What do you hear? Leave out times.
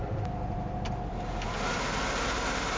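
Keys click in the ignition.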